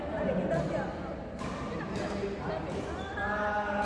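Voices talking and calling out in an echoing sports hall, with two sharp knocks about a second and a half and two seconds in, typical of racket hits or foot slaps on a badminton court.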